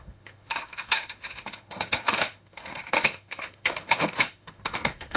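Hard plastic parts of a Hoover Purepower vacuum cleaner handled by hand, with irregular clicks, knocks and rattles; the machine is not running.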